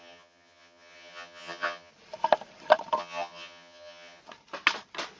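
Pieces of split firewood knocking against each other and the metal grill as they are laid over a lit fire starter: scattered knocks, a quick cluster around the middle and two sharp knocks near the end.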